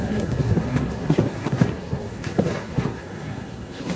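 Slow footsteps, a handful of irregular, separate steps, over a low steady hum.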